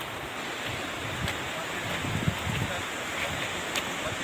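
Steady rushing noise of a muddy river in flood flowing past the bund, mixed with wind on the microphone that gusts briefly around the middle, plus a few faint clicks.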